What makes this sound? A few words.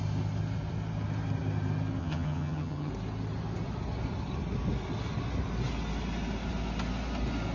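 combine harvester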